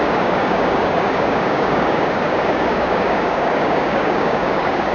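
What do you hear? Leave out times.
Fast river rapids rushing over rocks.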